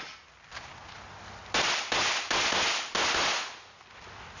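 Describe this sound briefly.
Handgun shots fired in quick pairs and short fast strings.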